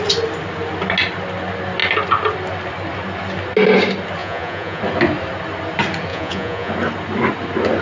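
Kitchen utensil and container knocking and scraping against a cooking pot as blended tomato is poured over minced meat and stirred in: scattered light clicks, with one louder knock about halfway through.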